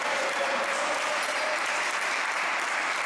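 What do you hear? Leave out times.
Gym crowd at a youth basketball game clapping and cheering steadily.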